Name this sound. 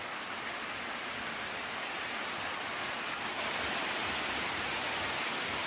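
rain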